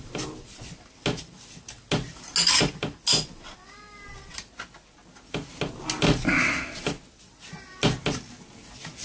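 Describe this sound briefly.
Scattered clicks, taps and knocks of plastic and metal parts being handled as a boombox is stripped by hand.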